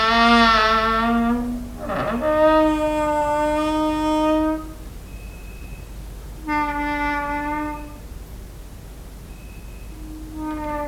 Mladinska, Maribor, Slovenia - late night creaky lullaby for cricket/8
cricket outside, exercising creaking with wooden doors inside